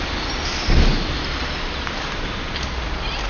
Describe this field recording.
“Posting postcards in a rainy day at the time of covid19” Soundwalk, Chapter LIX of Ascolto il tuo cuore, città. I listen to your heart, city. Tuesday April 28th 2020. Walking to outdoor market and posting postcard, San Salvario district, forty nine days after emergency disposition due to the epidemic of COVID19. Start at 11:23 a.m., end at h. 11:50 A.m. duration of recording 27’17”, The entire path is associated with a synchronized GPS track recorded in the (kml, gpx, kmz) files downloadable here: